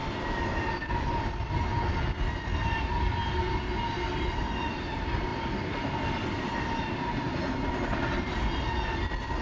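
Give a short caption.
Double-stack intermodal freight train's container well cars rolling past.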